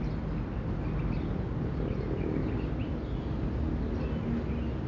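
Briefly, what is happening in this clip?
Small birds chirping over and over, faint short calls, over a steady low outdoor rumble.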